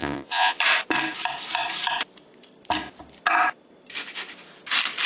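Kitchen knife cutting a row of thin slits into a raw potato on a wooden cutting board for hasselback potatoes: a quick run of crisp cuts, then two more after a short pause.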